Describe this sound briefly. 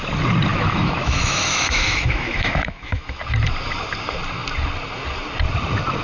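Scuba divers breathing through regulators underwater.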